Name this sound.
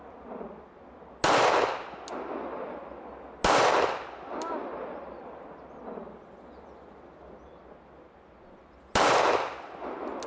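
pistol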